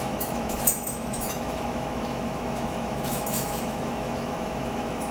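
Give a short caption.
Metal forks clinking and scraping against plates during a meal, a few short sharp clinks scattered through.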